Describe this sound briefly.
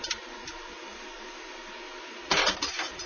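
Metal spoon clinking and scraping against a stainless-steel skillet while stirring ground beef simmering in broth.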